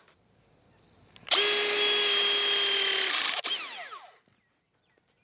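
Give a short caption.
Battery-powered plumber's press tool fitted with wire-crimping dies, squeezing an aluminium crimp sleeve onto fence wire. Its motor whines at a steady pitch.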